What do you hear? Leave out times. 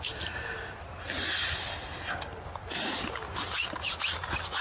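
Camp kit being handled at close range.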